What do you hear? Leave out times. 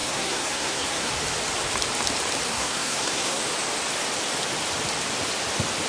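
Steady rain hiss.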